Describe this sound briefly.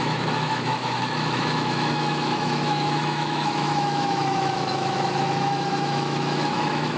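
Go-kart's small engine running steadily under way, with a high, slightly wavering whine.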